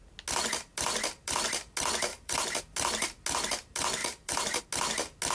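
Camera shutter firing over and over at about two frames a second, each release a short mechanical rattle of clicks, starting a little under half a second in.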